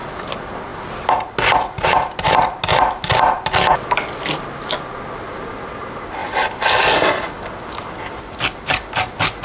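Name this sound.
knife chopping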